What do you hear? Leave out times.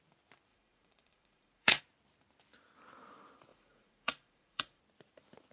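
Adhesive tape being peeled off a laptop's flat keyboard ribbon cable: four sharp snaps, the last two close together, with a brief soft rasp of tape between them.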